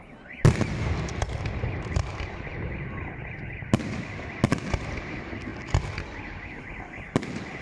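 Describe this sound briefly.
Fireworks display: aerial shells bursting overhead in irregular sharp bangs.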